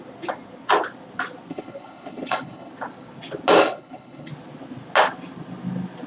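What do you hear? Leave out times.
Screwdriver working small screws out through a cardboard box: a series of irregular sharp clicks as the tip catches and turns in the screw heads.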